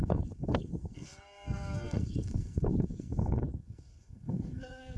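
Sheep bleating twice, a longer bleat just over a second in and a shorter one near the end, over repeated knocks and rustling of the handheld camera being moved and bumped.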